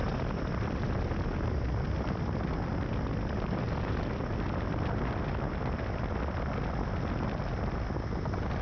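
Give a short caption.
Wind rushing and buffeting over a rider-worn camera's microphone during a fast zipline descent, with the zipline trolley running along the steel cable as a steady high whir.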